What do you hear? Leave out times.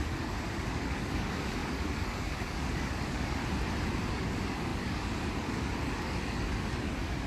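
Victoria Falls, a huge waterfall, giving off a loud, steady roar of falling water.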